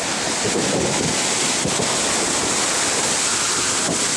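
Sea surf breaking and washing up the shore: a steady rushing that swells a little in the first second or so.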